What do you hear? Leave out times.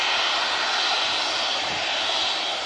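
Jet engines of a Boeing 737-800 (CFM56 turbofans) running as the airliner rolls slowly along the runway.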